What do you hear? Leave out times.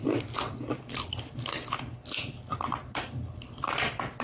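Close-miked eating.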